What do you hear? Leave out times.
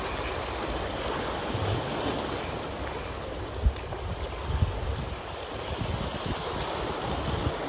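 Steady wash of calm sea water lapping at a seawall, with wind rumbling on the microphone and a couple of brief light knocks.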